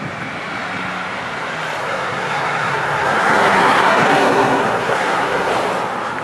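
A vehicle passing: a smooth rush of road noise that builds, peaks about three and a half seconds in, then fades away.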